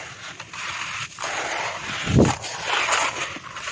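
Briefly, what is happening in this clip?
Clumps of red dirt being crushed and crumbled by hand in a bowl, with gritty crunching and granules pouring and pattering down in uneven bursts.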